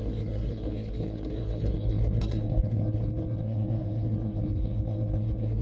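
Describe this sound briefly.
LADA 2107's four-cylinder engine idling steadily through a 60 mm aftermarket exhaust with a removable silencer insert in the tailpipe.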